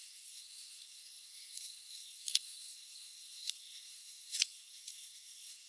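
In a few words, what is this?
room tone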